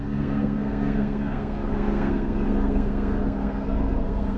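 Diesel engine of a Marcopolo Paradiso New G7 1600 LD double-decker coach running as the bus manoeuvres slowly, a steady low hum that holds one pitch.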